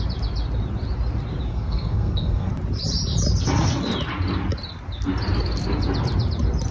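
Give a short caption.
Small birds chirping in repeated short phrases in the background, over a steady low rumble.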